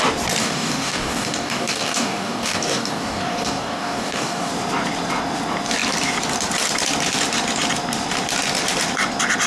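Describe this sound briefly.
Handling noise from a small camera lens: scratches, light clicks and rubbing as its front cap comes off and a 49 mm filter is screwed onto the front thread.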